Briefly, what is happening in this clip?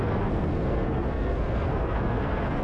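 Wind buffeting the microphone on a moving motorcycle, a steady rush with a strong low rumble, riding noise mixed in.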